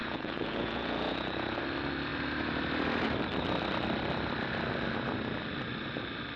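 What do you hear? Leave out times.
BMW R1200 GSA's boxer-twin engine running as the motorcycle rides up a mountain road, mixed with heavy wind rush over the bike-mounted camera microphone.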